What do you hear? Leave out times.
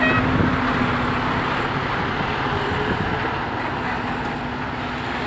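Cars driving through a street flooded by tidal salt water: engine hum and tyres swishing through the shallow water, gradually fading as the traffic moves off.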